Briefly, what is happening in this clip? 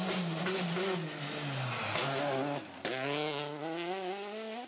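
R5 rally cars' turbocharged four-cylinder engines revving hard on a gravel stage, the engine note climbing and dropping again and again through gear changes and braking. The sound cuts abruptly between several passes.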